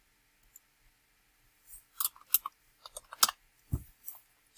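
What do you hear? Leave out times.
Computer keyboard keys clicking as a short word is typed.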